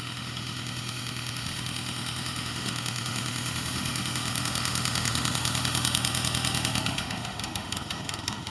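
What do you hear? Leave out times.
Pietenpol Air Camper's engine and propeller running at taxi power as the plane taxis past.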